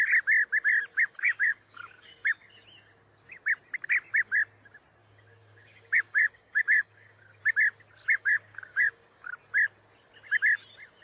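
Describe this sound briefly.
European bee-eaters calling.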